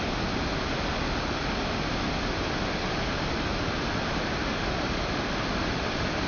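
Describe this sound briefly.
Rhine Falls waterfall: a loud, steady rush of whitewater pouring and crashing over rocks.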